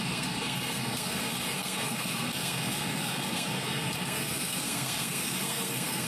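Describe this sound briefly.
A gas wok burner running steadily loud under a wok, with garlic, bell pepper, red chili and onion frying in oil and being stirred with a ladle.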